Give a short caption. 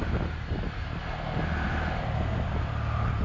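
Tuk-tuk (auto-rickshaw) engine running steadily as it drives along a town road, with wind and traffic noise on an exposed microphone.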